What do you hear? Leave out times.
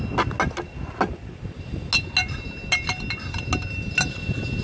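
Metal spoon scraping and clinking against a clear plastic food container as the last of the food is scraped out.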